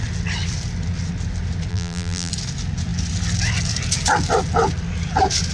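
German Shepherd barking on the leash, a quick run of about five sharp barks starting about two-thirds of the way in, over a steady low hum. This is reactive barking at other dogs.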